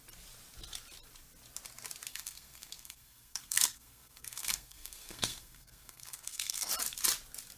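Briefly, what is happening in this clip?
A foil trading-card pack being torn open and its wrapper crinkled: faint crackling.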